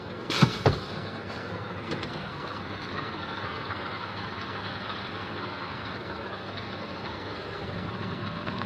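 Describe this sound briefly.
Scania V8 diesel truck engine running, heard from inside the cab.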